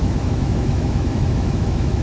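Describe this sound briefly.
Railway diesel engine idling: a steady, unchanging low hum.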